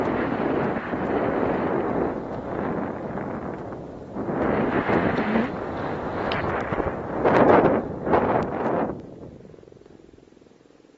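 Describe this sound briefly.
Snowboard sliding and carving across wind-rippled snow.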